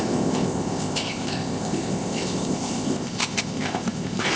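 Sliced onions frying in a nonstick frying pan, stirred with a silicone spatula: a steady low sizzle with a few short taps and scrapes of the spatula against the pan.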